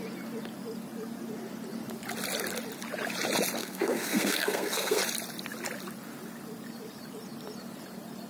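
Muddy floodwater splashing and sloshing in a run of uneven strokes lasting about three and a half seconds, starting a little over one and a half seconds in, over a faint steady hum.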